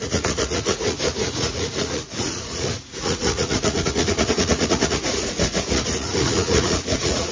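Rubber balloon rubbed quickly back and forth against hair, a scratchy swishing at about five strokes a second that starts suddenly and pauses briefly once. The rubbing charges the balloon with static electricity.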